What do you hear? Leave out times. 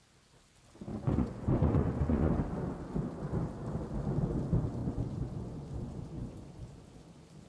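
A roll of thunder over steady rain.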